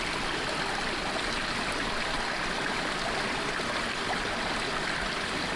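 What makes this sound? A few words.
stream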